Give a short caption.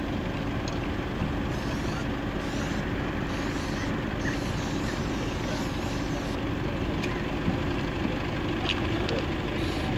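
Steady hum of vehicle engines idling.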